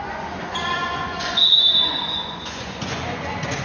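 A referee's whistle blown once about one and a half seconds in, a single steady high blast of about a second, signalling the serve. Shouted voices come just before it.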